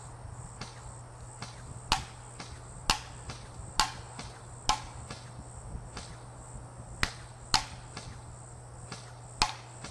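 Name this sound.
airsoft gun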